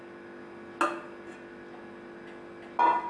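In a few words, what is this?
strainer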